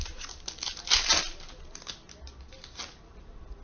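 Trading cards and foil card-pack wrappers rustling and crinkling as they are handled, in a few short bursts, the loudest about a second in.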